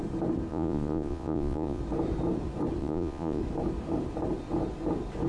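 Wooden Zen Egg rocking and rolling on a tabletop: a hollow, rumbling knock that repeats about three times a second as it sways.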